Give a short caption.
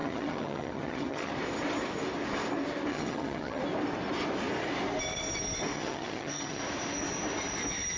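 Passenger carriages rolling past on steel wheels, with scattered knocks.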